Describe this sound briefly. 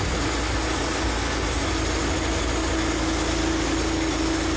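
Engine of a portable bandsaw sawmill running steadily as its band blade saws lengthwise through a box elder log.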